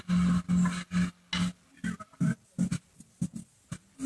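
A hand screwdriver backing a screw out of a wooden board. It gives a run of short creaks and scrapes, about two or three a second, which thin out to scattered clicks about halfway through.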